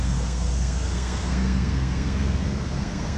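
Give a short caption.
Street traffic.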